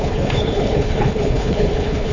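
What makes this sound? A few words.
wire handling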